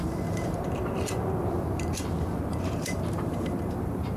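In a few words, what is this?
clink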